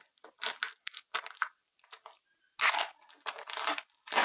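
Packing tape being peeled and torn off the end of a cardboard mailing tube, in short irregular rips and crinkles, the loudest about three seconds in and again near the end.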